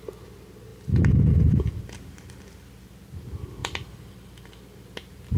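Small plastic action-figure parts handled in the fingers: a brief muffled rubbing about half a second in, then a few faint, light plastic clicks as the emblem is pressed into the chest armor plate and snaps into place.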